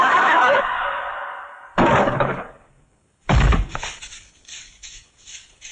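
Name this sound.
audience laughter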